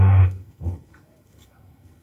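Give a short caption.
German shepherd puppies growling in a few short bursts.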